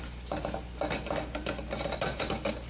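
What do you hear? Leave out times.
Poached fish and its poaching liquid being poured from a saucepan into a wire sieve over a metal pot: irregular splashing and pattering, with light knocks of metal pans against each other.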